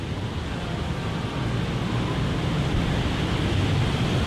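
Steady rushing noise of stormy weather, growing gradually louder.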